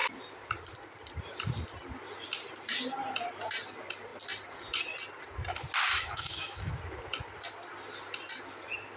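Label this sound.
marbles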